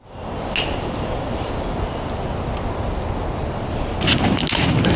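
Wood campfire burning with a steady low rush and occasional crackles: one pop under a second in, then a cluster of loud, sharp cracks and snaps near the end as a stick is worked into the flames.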